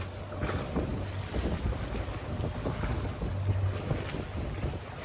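Wind buffeting the microphone over the rush and splash of water aboard a sailboat under way, a heavy low rumble with irregular gusts.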